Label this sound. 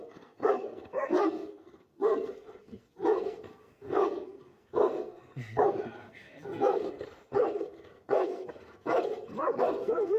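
dog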